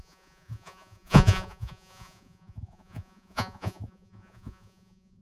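A door in a sleeping-car compartment shutting with one heavy knock, then two lighter clicks about two seconds later, over a low steady hum.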